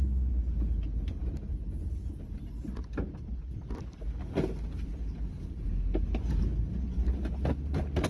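Vehicle driving along a rough village road: a steady low rumble, with knocks and rattles from bumps that come more often from about halfway through.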